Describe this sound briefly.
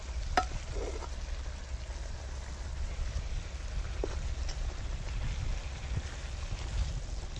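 Chicken pieces frying in masala gravy in a clay pot: a steady sizzle, with a few sharp clicks of a metal ladle against the pot.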